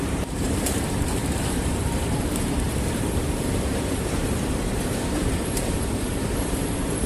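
Steady low rumble of a moving escalator, with a faint tick or two.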